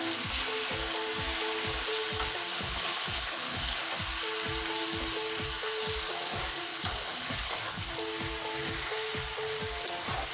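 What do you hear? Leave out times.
Red chilli paste sizzling as it fries in hot oil with a tempering of dals and curry leaves in a nonstick pan, while a spoon stirs and scrapes it with clicks and knocks.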